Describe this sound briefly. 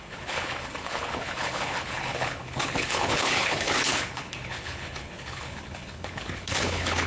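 Plastic packet of grated parmesan crinkling and rustling as the cheese is shaken out of it over a dish.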